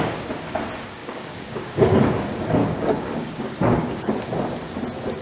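Thunder rolling over steady rain, with three low rumbles swelling and fading over a few seconds.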